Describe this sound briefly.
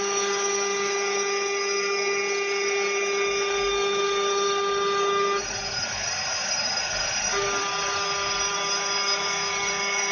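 CNC wood-turning lathe running: a steady motor whine over a noisy hiss.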